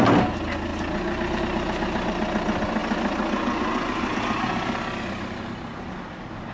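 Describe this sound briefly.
A car pulling away and driving off.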